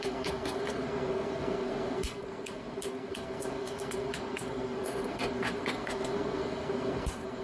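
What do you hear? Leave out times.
Hammerstone striking the edge of a stone biface in hard-hammer percussion flaking: a long series of sharp clicking knocks at an uneven pace, sometimes several in quick succession, over a steady low hum.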